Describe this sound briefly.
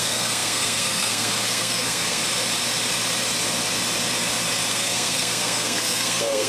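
Engine of a rail maintenance machine running steadily at idle, a low hum under a constant hiss.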